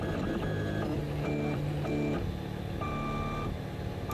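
Prusa i3-style clone 3D printer's stepper motors singing as the print head moves while printing a small test cube. The tones jump from one pitch to another every half second or so.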